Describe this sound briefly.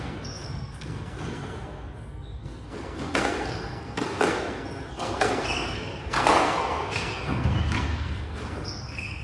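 Squash rally: the ball is struck by the rackets and smacks off the walls.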